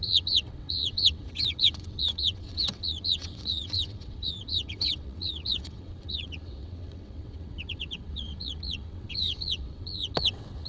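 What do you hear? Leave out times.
Baby chicks peeping.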